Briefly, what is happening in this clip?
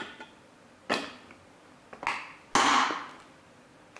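Nike Air Max 90 sneakers stomping on and grinding a plastic and metal toy truck.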